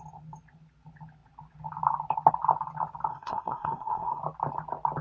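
Water poured in a thin stream into a Hario glass teapot, splashing and gurgling as it fills. It starts as a short trickle, then runs as a fuller, louder pour from about one and a half seconds in.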